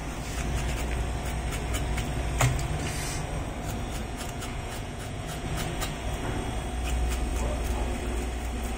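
Knife blade scraping the skin of a piece of smoked pork to clean off the smoky surface: faint, scattered scratching with small clicks, and one sharper click about two and a half seconds in.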